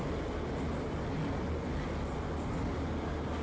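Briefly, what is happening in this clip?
Moscow Metro train running.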